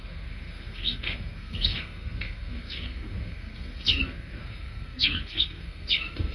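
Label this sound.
bird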